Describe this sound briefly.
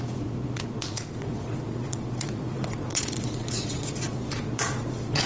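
Plastic housing of an LG touchscreen cell phone being pried apart by hand: irregular sharp clicks and snaps.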